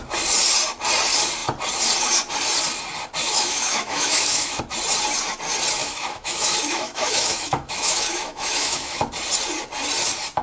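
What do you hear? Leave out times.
A steel kitchen knife blade scraped back and forth through the manual honing slot (stage three) of a Chef's Choice 250 Diamond Hone Hybrid sharpener with the motor off.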